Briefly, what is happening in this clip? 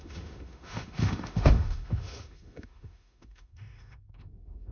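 Clicks, knocks and rubbing of someone moving about and handling controls inside a Toyota RAV4's cabin.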